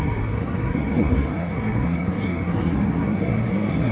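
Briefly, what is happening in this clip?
Tosa Kuroshio Railway 8000 series diesel railcar running, heard from inside the car: a steady engine and transmission drone over rolling wheel noise.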